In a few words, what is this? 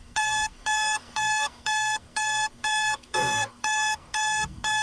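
alarm clock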